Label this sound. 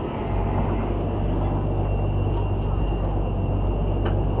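boat engine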